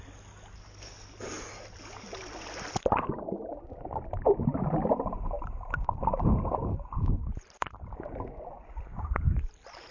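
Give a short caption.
Lake water sloshing and splashing around a camera at the surface.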